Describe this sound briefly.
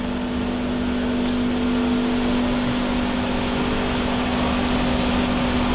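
Water pouring from a plastic watering can and running off a freshly sealed car bonnet, over a steady mechanical hum.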